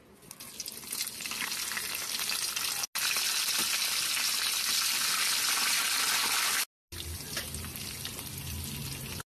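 Hot oil sizzling in a metal kadai as a tempering of mustard seeds, split lentils and dried red chillies fries, then curry leaves go in. The sizzle builds to a loud, steady hiss in the middle, breaks off abruptly a few times, and is quieter near the end.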